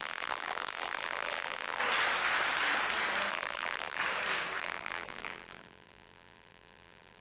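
Congregation applauding, fading out about five and a half seconds in, leaving a faint steady mains hum.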